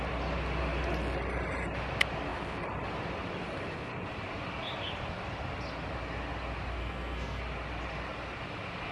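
Four-engine turboprop drone of a C-130H Hercules (Allison T56 engines, four-bladed propellers) at takeoff power on its takeoff roll: a steady rumble with a deep hum that slowly fades. A single sharp click about two seconds in.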